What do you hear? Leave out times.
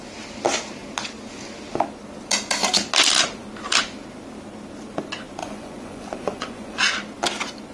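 Scattered light clicks and taps of small hard plastic pieces, Lego bricks used as modelling tools, being picked up and set down on a tabletop.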